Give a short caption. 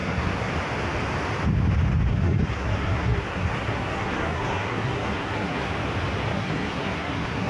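Steady rush of water from a hydropower dam's open spillway gates, with the river running fast over rocks below.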